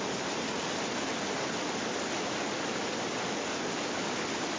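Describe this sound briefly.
Whitewater rapids rushing: the loud, steady churn of a river hole.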